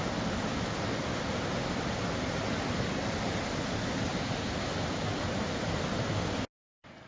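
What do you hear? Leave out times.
Steady rushing of a rocky mountain river flowing over stones.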